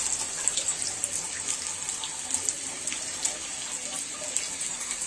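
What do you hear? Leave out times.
Piaju, lentil fritters, deep-frying in hot oil in an iron karahi: a steady sizzle with constant small crackles.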